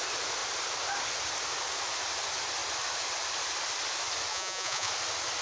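Waterfall and the cascade over rocks below it, rushing in a steady, loud roar of falling water.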